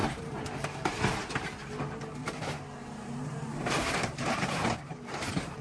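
Hydraulic excavator running steadily under load while its bucket crushes a pickup truck's cab, with scattered clicks and knocks of bending sheet metal. A louder rushing burst comes about three and a half seconds in, as the bucket lifts and swings back down.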